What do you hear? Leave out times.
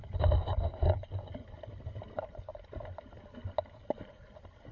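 Muffled underwater sound picked up by a camera in the sea.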